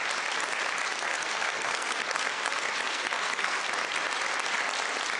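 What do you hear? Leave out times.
An audience applauding steadily, with a dense, sustained clapping that neither builds nor fades.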